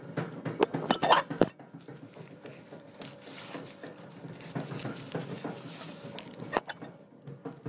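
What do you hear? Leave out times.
Green corn husks being peeled and torn off a strawberry popcorn cob by hand: irregular rustling, crackling and tearing, close to the microphone, with bursts of handling knocks. A bread machine hums steadily underneath.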